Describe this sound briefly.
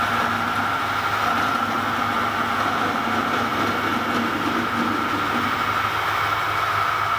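Metal lathe running steadily while a parting tool cuts a piston off the bar stock, with a steady whine over a low hum.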